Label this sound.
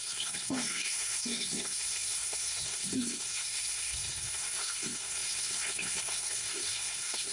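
frying fish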